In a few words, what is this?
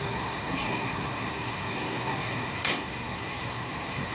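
kitchen fan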